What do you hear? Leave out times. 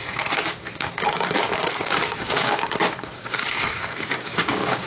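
LEGO set box opened and its contents taken out. Sealed plastic bags of LEGO bricks rattle and crinkle, and paper instruction booklets slide and rustle.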